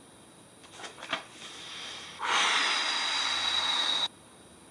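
A man breathes in and then blows out a long, loud exhale through pursed lips, a hissing sigh with a faint falling whistle that stops abruptly.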